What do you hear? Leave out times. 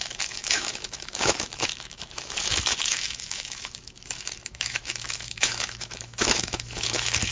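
Plastic trading-card pack wrappers crinkling and tearing in repeated irregular bursts as basketball card packs are torn open and handled.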